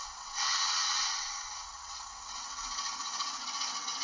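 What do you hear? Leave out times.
OO gauge model Class 08 diesel shunter and goods wagons running on the track: a steady rattle of small metal wheels on the rails over the loco's motor whir, with a few short metallic clinks.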